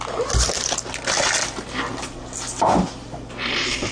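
Light rustling and crinkling of trading cards and their packaging handled on a table, with a single sharp knock almost three seconds in.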